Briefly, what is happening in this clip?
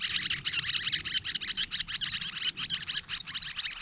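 Leiothrix nestlings begging.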